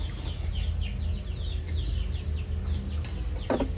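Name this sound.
chick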